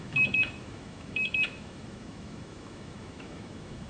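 Handheld infrared thermometer beeping as it takes a reading of a lithium-ion cell's temperature: two short bursts of rapid high beeps about a second apart.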